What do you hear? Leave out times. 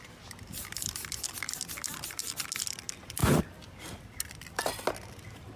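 Aerosol spray-paint cans hissing in short bursts and clinking as they are handled.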